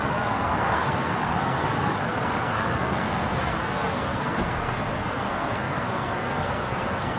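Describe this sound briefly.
Steady rushing noise of road traffic, unchanging, with a few faint light ticks over it.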